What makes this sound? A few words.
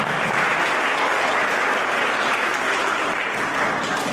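applause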